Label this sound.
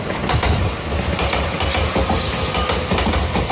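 train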